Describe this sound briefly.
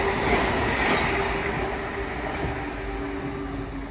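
A passenger train passing close along the platform: rail and wheel noise builds to a loud rush with a steady whine underneath.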